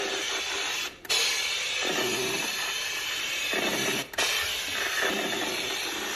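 Compressed-air hiss of a powder coating gun spraying black powder onto a metal part: a steady hiss that breaks off for a moment twice.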